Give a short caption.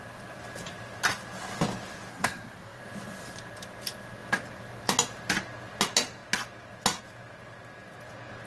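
Metal tongs clinking and scraping against a metal baking pan and a stainless steel pot as meatballs are moved from one to the other: many short sharp clinks.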